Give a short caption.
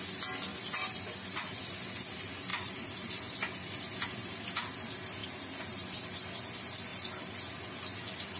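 Vegetable pieces frying in hot oil in a metal kadai, a steady sizzle, with short clicks of the spatula stirring against the pan now and then.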